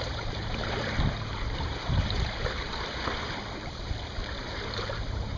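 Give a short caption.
Water rushing and splashing along the hull of a Hunter Horizon 23 sailing boat under way, with wind buffeting the microphone in irregular gusts.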